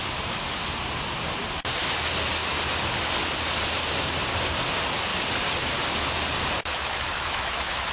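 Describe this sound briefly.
Water gushing from a sheared-off fire hydrant.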